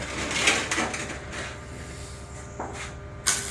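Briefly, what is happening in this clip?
Stick (MMA) welding arc crackling and spitting as a rod is run along joints of a steel frame.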